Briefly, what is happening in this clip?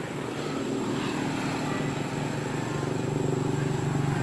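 Engine hum of a passing motor vehicle.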